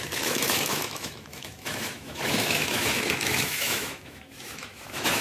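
Clear plastic wrapping crinkling and rustling as a tripod stand is pulled out of it and handled, in two long stretches with a shorter burst near the end.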